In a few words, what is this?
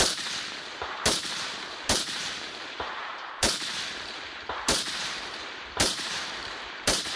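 rifle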